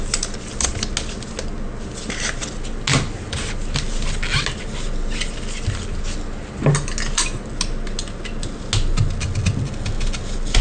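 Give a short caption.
Hands opening football trading-card packs and boxes: wrapper crinkling and tearing.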